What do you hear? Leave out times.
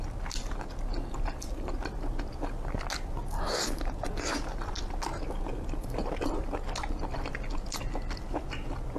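Close-up chewing and biting of a soft, filled mochi pastry, with many small sharp mouth clicks.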